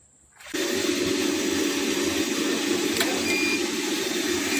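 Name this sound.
induction heater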